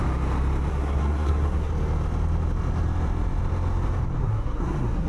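Honda CB 150F motorcycle's single-cylinder engine running steadily under way, with other road traffic around.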